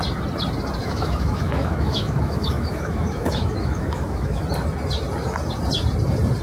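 Small birds chirping, short sharp high notes repeated every half second or so, over a steady low rumble of outdoor background noise.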